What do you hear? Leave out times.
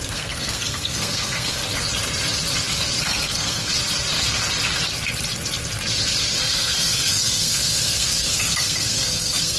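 Breaded pork schnitzel sizzling as it fries in olive oil in a pan.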